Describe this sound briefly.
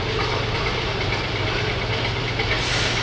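Diesel engine of a rail vehicle running steadily at low speed as one railcar is eased toward another for coupling.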